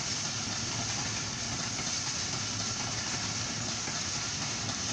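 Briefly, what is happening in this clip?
A locomotive-hauled passenger train running past close by.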